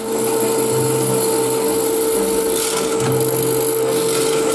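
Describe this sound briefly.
Woodworking machine running with a steady motor hum while its bit cuts into wood, with a few short bursts of cutting noise as the work is fed by the handwheel.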